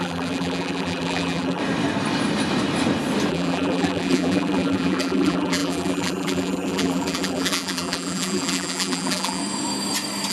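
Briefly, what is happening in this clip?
Passenger train of coaches and an electric locomotive rolling past along a curving platform track.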